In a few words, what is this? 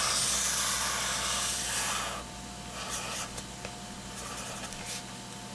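pencil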